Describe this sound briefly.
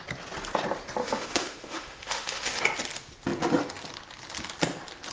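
Cardboard box flaps being opened and plastic packaging crinkling as the contents are handled: irregular clicks, scrapes and rustles.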